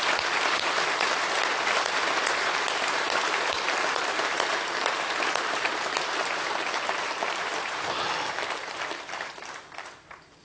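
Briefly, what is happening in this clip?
A congregation applauding.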